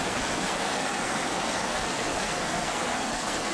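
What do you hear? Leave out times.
Shallow stream flowing over a rocky bed, water rushing and splashing through small spills between the stones in a steady, even noise.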